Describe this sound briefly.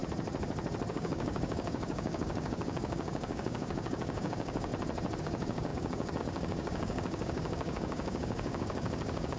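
Helicopter running steadily, its rotor chopping in a fast even beat over the engine.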